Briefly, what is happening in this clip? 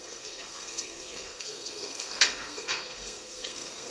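Tap water running into a stainless steel sink while a metal pot is washed and rinsed, with occasional sharp clanks of metal cookware.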